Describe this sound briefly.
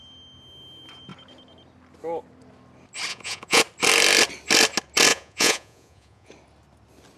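Cordless power driver driving screws into wooden batter boards in several short runs.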